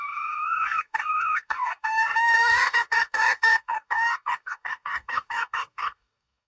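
A junglefowl hen calling: a long, wavering drawn-out note, then a run of short clucks, regular at about four a second, that breaks off abruptly. It is a hen's call of the kind played as a lure for wild junglefowl.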